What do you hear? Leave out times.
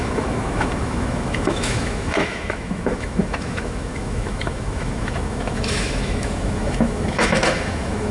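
Scattered clicks and light taps of hand tools and small parts being handled while a Honda GX35 brush-cutter engine is reassembled.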